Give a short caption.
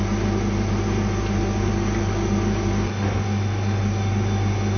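A steady low machine hum, with a couple of faint clicks.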